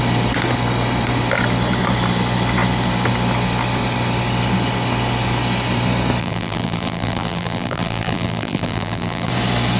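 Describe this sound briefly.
Scattered clicks and knocks as an iPhone 6 Plus logic board is handled and fixed into metal clip holders on a wooden board.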